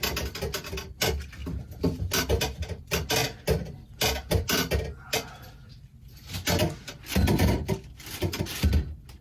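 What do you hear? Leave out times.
A string of irregular knocks, bumps and clatters from gear being handled aboard a small boat as a landing net is got out, over a faint steady hum.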